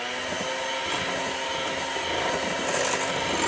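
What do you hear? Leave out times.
Electric hand mixer beating an egg into creamed butter and sugar in a glass bowl.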